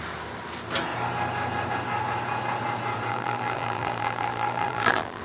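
A sharp click, then the electric drive motor of a rotating-rack (rotisserie) barbecue smoker runs with a steady hum for about four seconds, turning the racks round, and stops with a clunk.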